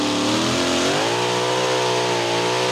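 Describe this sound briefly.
Supercharged engine of a two-wheel-drive Chevrolet pulling truck running hard under load on a pull.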